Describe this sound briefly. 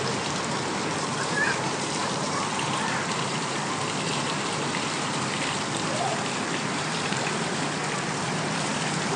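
Steady hiss of water running and trickling across a splash-pad floor.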